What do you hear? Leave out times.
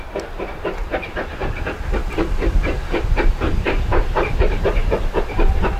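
Two steam locomotives double-heading a passenger train, working steadily with a fast, even run of exhaust beats over the rumble of the train on the track. The sound grows louder as the train approaches.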